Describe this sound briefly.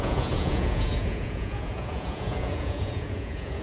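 Autorack freight cars rolling past: a steady rumble and clatter of steel wheels on the rails, with a faint wheel squeal and a few louder clanks.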